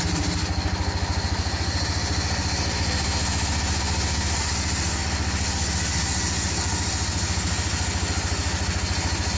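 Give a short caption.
A sawmill's diesel engine running steadily at one unchanging speed.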